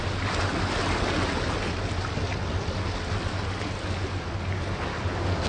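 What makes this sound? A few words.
water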